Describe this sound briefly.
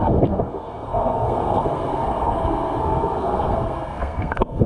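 Underwater recording: a low, uneven rush of water moving against the camera, with a steady whine from a boat's engine carried through the water and a couple of sharp knocks.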